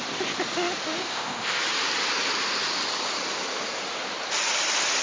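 Creek water rushing over rocks and small rapids, a steady rushing hiss that gets louder in two steps, about one and a half seconds in and more sharply near the end.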